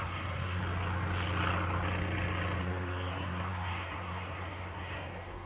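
Distant aircraft engine droning steadily over a low hum, slowly fading away.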